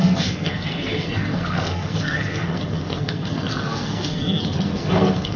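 Pabda fish curry simmering gently in a wide pan on a low flame: faint bubbling and small pops from the gravy over a low steady hum.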